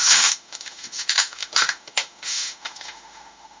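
Adhesive tape runner drawn across the back of a small piece of patterned paper in a short rasping pass, then a few sharp clicks and paper rustles as the piece is handled and pressed onto the card box, with a second brief rasp just past the middle.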